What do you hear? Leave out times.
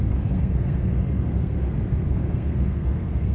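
Steady low rumble inside a Boeing 787-8 cabin during the descent to land: jet engine and airflow noise heard at a window seat over the wing, with a faint steady high tone above it.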